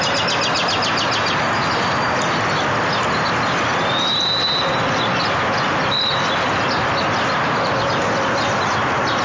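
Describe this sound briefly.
Steady outdoor city background noise, an even hiss-like hum.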